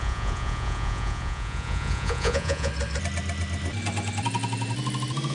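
Horizontal milling machine running with a steady low hum. From about two seconds in, a series of tones climbing in steps with a fast regular ticking takes over.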